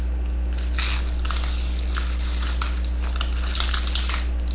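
Foil wrapper of a trading card pack being torn open and crinkled in the hands: irregular crackling and rustling.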